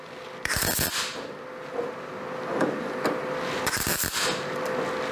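MIG welder striking tack welds on a steel patch panel in a truck cab: two short crackling bursts of arc, each about half a second, about three seconds apart, over a steady hum.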